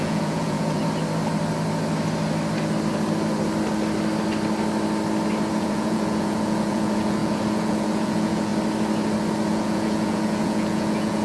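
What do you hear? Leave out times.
A steady machine hum holding several constant pitches, unchanging in level.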